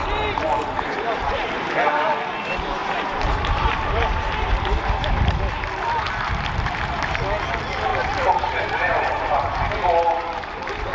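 Indistinct chatter of several voices around a football pitch, with a low rumble from about three to six seconds in.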